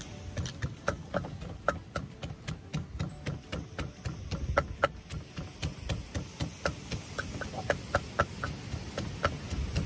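Wooden pestle pounding in a wooden mortar (krok), a run of sharp knocks about three a second. It is crushing garlic and chillies for a Thai seafood dipping sauce.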